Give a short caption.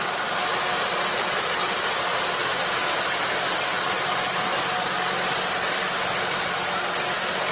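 Kubota KL270 semi-crawler tractor's diesel engine running steadily as it pulls a Kobashi 3-metre harrow through a flooded rice paddy, puddling the mud.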